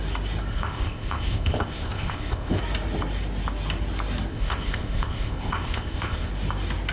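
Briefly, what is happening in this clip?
Wooden rolling pin rolling dough out thin on a floured stone countertop: a faint, steady rubbing with light, irregular clicks, over a low steady hum.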